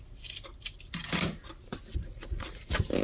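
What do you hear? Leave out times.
Plastic shrink wrap being cut and peeled off a cardboard product box: scattered short crackles and crinkles.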